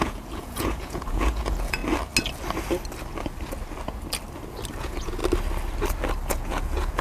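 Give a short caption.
Close-miked chewing and biting of grilled pork belly and gochujang-glazed deodeok, with many small clicks and crackles from the mouth and from chopsticks scraping the cast-iron cauldron-lid griddle. A low rumble swells and fades several times.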